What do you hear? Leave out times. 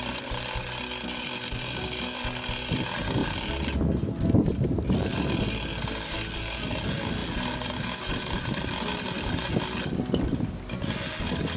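Manual chain hoist being hauled to lift a heavy log: the hand chain rattles through the block while the pawl ratchets in quick clicks, with brief pauses between pulls.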